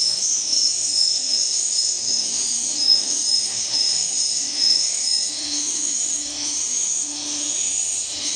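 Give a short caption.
A swiftlet house's centrifugal mist humidifier running with a steady low hum and a hiss, under a continuous high-pitched whistling chatter typical of swiftlet calls.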